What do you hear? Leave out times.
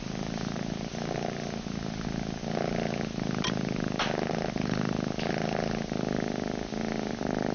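Blue British Shorthair cat purring steadily.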